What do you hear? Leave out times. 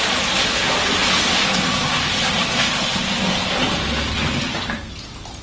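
Fermented plum wash poured from a bucket into a copper still's boiler.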